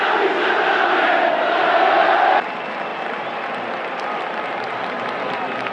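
Football stadium crowd chanting together, cutting off abruptly about two and a half seconds in to a quieter wash of crowd noise and applause.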